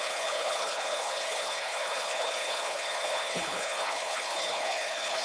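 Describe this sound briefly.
Small electric transfer pump running steadily, drawing propylene glycol antifreeze from a bucket through hoses to fill a hot-water heating system.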